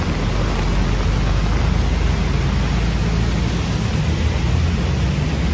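Traffic on a rain-wet city road: engines of cars, scooters and a truck running, with tyres hissing on the wet surface, a steady wash of noise over a low rumble.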